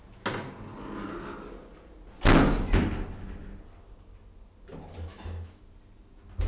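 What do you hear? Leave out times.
DEVE hydraulic elevator's sliding doors moving and closing.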